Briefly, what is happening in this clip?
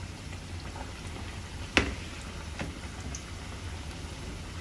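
Square pastry patties deep-frying in hot oil in a kadai: a steady sizzle with light crackles.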